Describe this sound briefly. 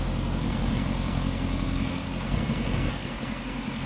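Diesel engines of a backhoe loader and tractors running at low speed, with a steady low engine note.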